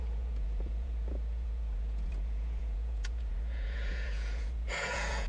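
Steady low hum in a car cabin. Near the end a man draws a breath and lets out a short, loud sigh.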